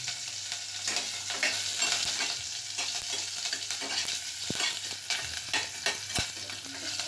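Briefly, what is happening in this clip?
Green chillies and curry leaves sizzling in hot oil in a steel pot during a tadka (tempering), with frequent sharp crackles. A spatula stirs and scrapes against the steel.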